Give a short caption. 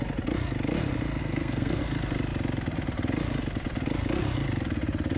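Dirt bike engine running under changing throttle during off-road riding.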